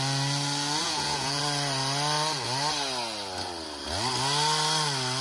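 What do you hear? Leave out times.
Stihl two-stroke chainsaw cutting through a thick tree limb, its engine pitch wavering as the chain loads in the wood.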